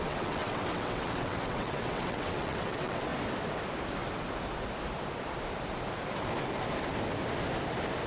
石城魚港, Toucheng Township - sound of the waves
On the coast, Sound of the waves
Zoom H6 MS mic+ Rode NT4
Yilan County, Taiwan, 21 July